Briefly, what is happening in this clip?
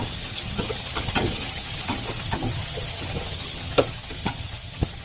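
Sliced onion and garlic sizzling in hot mustard oil in a steel kadai, stirred with a flat metal spatula. The spatula scrapes and clicks sharply against the pan several times.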